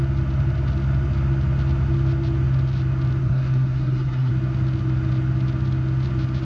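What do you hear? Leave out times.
Robin DR400 light aircraft's piston engine and propeller droning steadily in flight, heard inside the cockpit.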